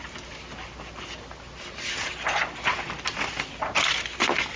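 Large sheets of paper rustling as they are handled and leafed through, faint at first and growing louder after about two seconds, with a few sharper crackles near the end.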